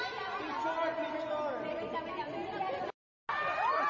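A group of people talking and exclaiming over one another in excited chatter. The sound cuts out completely for a moment near the end, then the voices come back.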